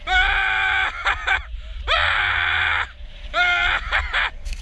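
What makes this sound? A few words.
human voice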